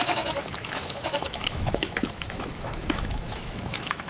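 A goat bleats once, lasting about a second, at the start. Through the rest there are sharp clicks and knocks of a puppy eating from a metal bowl as canned dog food is tipped in.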